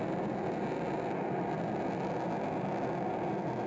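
Avro Vulcan bomber's jet engines heard high overhead: a steady, unbroken rush of engine noise.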